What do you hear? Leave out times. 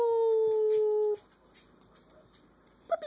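A three-week-old Corgi puppy howling.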